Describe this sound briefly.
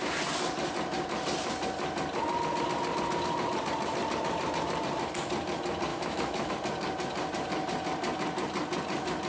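CNY E960 computerised embroidery machine stitching a design.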